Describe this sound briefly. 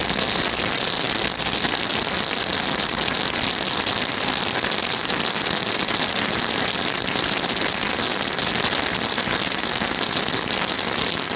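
Firework fountain burning with a steady spraying hiss and dense fine crackle.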